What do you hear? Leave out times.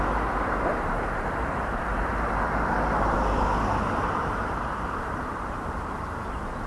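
Steady rushing outdoor background noise over a low rumble.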